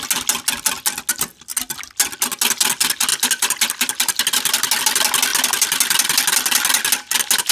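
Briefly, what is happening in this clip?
Wire whisk beating an egg yolk mixture in a glass bowl: fast, even wet clicking of the wires against the glass. A few taps come first.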